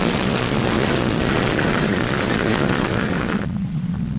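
Loud rushing wind of a tornado. It cuts off abruptly about three and a half seconds in, leaving a low steady rumble.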